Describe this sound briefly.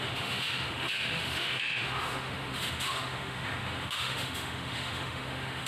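Irregular knocks, clatter and rustling from hands handling tools, wire and light-fitting parts at a work table, over a steady low hum.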